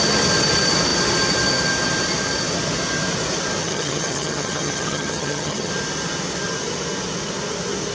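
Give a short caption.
PKP Intercity EP09 electric locomotive and its passenger coaches rolling past along the platform while braking for a station stop.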